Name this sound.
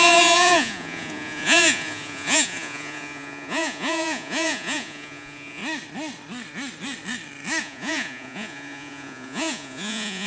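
nitro RC engine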